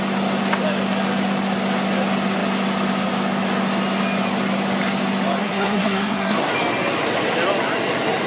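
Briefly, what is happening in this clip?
Engines running steadily with a low hum, typical of fire apparatus on scene, under voices.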